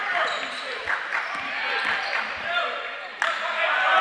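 A basketball dribbled on a hardwood gym floor, a few short bounces, over a steady murmur of crowd voices. The sound jumps louder about three and a half seconds in.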